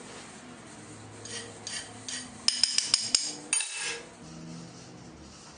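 Light metal-on-metal taps and clinks from a small steel hand tool being handled. A few soft taps come about one and a half seconds in, then a quick run of about five sharp, ringing clicks, then a brief ringing scrape.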